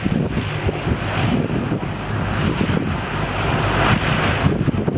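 Antonov An-225 Mriya's six D-18T turbofan engines running as the giant aircraft taxis and turns, a steady low rumble with hiss, swelling a little about four seconds in. Wind buffets the microphone.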